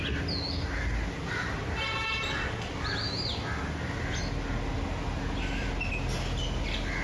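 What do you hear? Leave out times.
Birds calling in a tree: many short, high chirps and whistles scattered throughout.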